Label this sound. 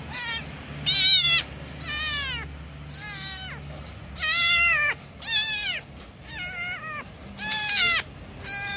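kitten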